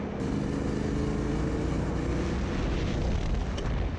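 Yamaha Ténéré 700's parallel-twin engine running at a fairly steady throttle while the bike is ridden on a dirt track, with heavy wind noise on the microphone.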